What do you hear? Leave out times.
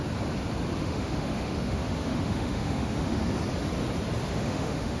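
River water pouring over the Manavgat waterfall and churning through white-water rapids: a loud, steady rushing noise with no breaks.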